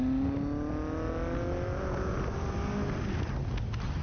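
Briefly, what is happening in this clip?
BMW K-series 'flying brick' motorcycle engine running steadily.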